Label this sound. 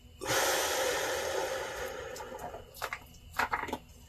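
breathing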